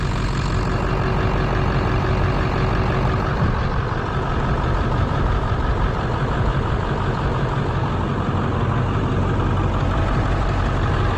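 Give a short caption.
Early 1999 Ford 7.3-litre Power Stroke V8 turbodiesel idling steadily on a cold start. The owner takes its better idle for a sign that two sticky injectors have been knocked loose by buzz-testing them cold.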